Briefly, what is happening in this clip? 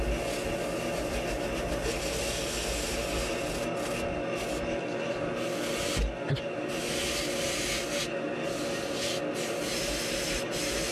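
Sandpaper rubbing against a pink foam blank turning on a Grizzly lathe, a rasping hiss that swells and fades over the lathe motor's steady hum.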